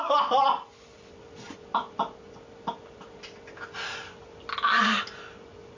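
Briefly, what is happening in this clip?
A man coughing.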